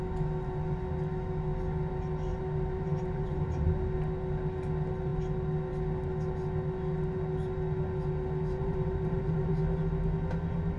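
Jet airliner's engines idling, heard from inside the cabin while the plane stands waiting: a steady hum with a steady whine that rises slightly near the end.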